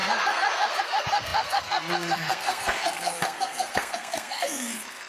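Audience and panel laughing, led by one high-pitched laugh that pulses about four times a second and trails off in a falling tone near the end.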